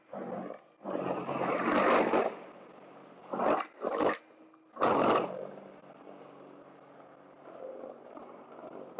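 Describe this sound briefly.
Toro Power Clear e21 60-volt cordless snow blower running, its electric motor and steel auger humming steadily. Repeated louder surges of rushing, scraping noise come as the auger bites into snow and throws it.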